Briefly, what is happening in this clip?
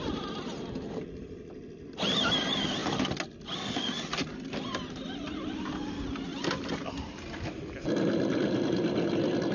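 Radio-controlled scale rock crawler running, a steady motor-and-gear whir as it climbs over rocks. The first part is uneven, with several sharp knocks.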